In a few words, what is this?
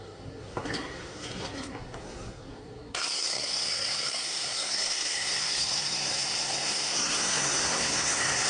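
angle grinder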